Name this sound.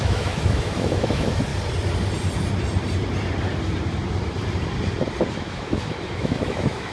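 freight train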